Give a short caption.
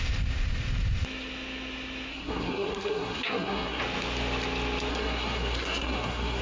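Flatbed tow truck running.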